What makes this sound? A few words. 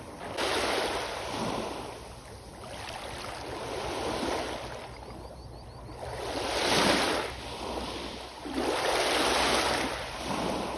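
waves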